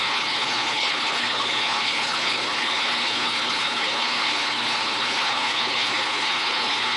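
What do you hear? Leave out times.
Steady hum and hiss of running aquarium equipment, even and unchanging, with a couple of faint ticks.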